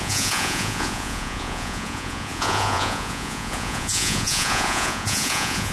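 Vertical form-fill-seal paste packaging machine cycling. A short motor hum as the film is drawn down is followed by a run of sharp clacks with short hisses from the sealing and cutting jaws. The cycle repeats about every five seconds.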